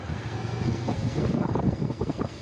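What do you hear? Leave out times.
Motorcycle engine running steadily on the move, with wind rushing over the microphone.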